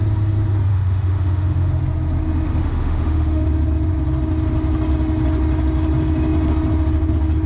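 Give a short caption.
A truck's engine running through its dual exhaust at a steady idle.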